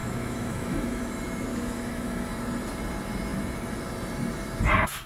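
Haas VF-4 CNC vertical mill running, its spindle turning an end mill that cuts a white plastic workpiece held in the fourth-axis rotary chuck: a steady machine hum with a wavering cutting tone. About four and a half seconds in comes a brief loud burst rising in pitch, and then the machine noise drops off sharply.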